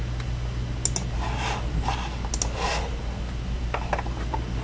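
Computer mouse button clicks: a sharp pair about a second in, another pair about two and a half seconds in, and a quick cluster of clicks a little after four seconds, with a soft rustle between them, over a steady low electrical hum.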